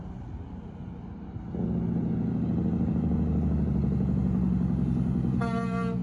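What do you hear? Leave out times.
Semi-truck horns sounding as 18-wheelers pass.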